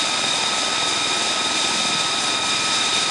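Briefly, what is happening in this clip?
Aircraft turbine engines running: a steady high-pitched whine with several held tones over a constant rush.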